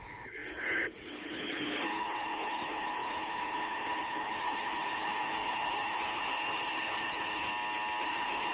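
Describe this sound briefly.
Emergency Alert System attention signal, the steady two-tone beep (853 and 960 Hz) of a Required Monthly Test, played through FM radio speakers.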